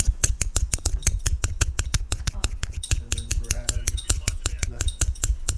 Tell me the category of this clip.
Soundscapes > Indoors